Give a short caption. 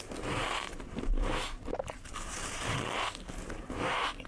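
Close-miked biting and chewing of soft, powdery freezer frost and frosted ice: a steady run of crisp, squeaky crunches as the frost is bitten and packed between the teeth.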